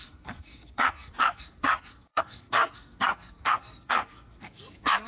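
A Maltese dog barking in short, sharp yaps about twice a second, protesting at riding in a pet stroller. Near the end the barks turn into a longer whining yelp that wavers in pitch.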